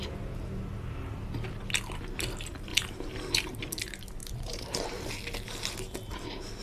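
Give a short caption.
Close-miked wet chewing and lip smacking while eating rice and mutton curry by hand, with many small wet clicks and squelches of curry-soaked rice being mixed and lifted by the fingers.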